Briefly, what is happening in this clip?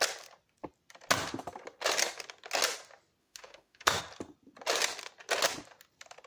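Plastic Nerf Modulus Tri-Strike blaster being worked by hand: a series of sharp plastic clacks and rasping slides of its priming mechanism, about a dozen in all, with short pauses between them. This is the blaster the owner says keeps jamming.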